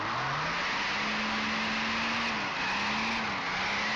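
Off-road 4x4's engine revving hard under load on a steep muddy climb, rising in pitch at the start, then held at high revs with a few brief dips as the throttle is worked.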